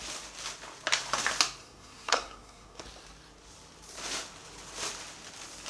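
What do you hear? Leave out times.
Plastic grocery packaging and bags crinkling and rustling as groceries are handled and unpacked, with short knocks as jars and packs are set down on a wooden counter.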